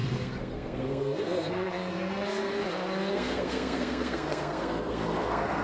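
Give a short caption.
Rally cars, among them Ford Fiesta R5s, driven flat out through corners: engine notes climbing and falling in quick succession as the drivers shift up and down.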